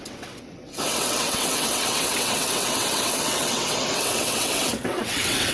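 Aerosol can of freeze spray hissing: a short spray at the start, then one steady spray of about four seconds from about half a second in. The freeze spray is used on a liquid-damaged iPad mini 3 logic board to find the shorted chip, which shows itself by thawing first.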